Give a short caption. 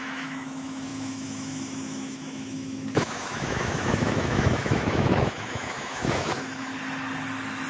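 Everlast PowerPlasma 82i plasma torch cutting steel plate: a harsh hiss that starts with a sharp crack as the arc strikes.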